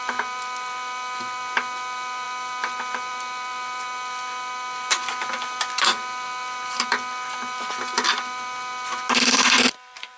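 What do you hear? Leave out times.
Small clicks and knocks of handwork over a steady hum.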